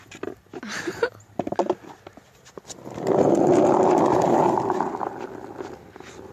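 Skateboard wheels rolling over rough asphalt: a rolling noise that builds about three seconds in as the board passes close, then fades over the next couple of seconds as it rolls away. Before it, a few short clicks and knocks.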